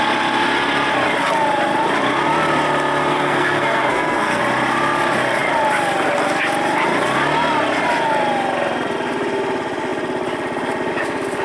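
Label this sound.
motorcycle engine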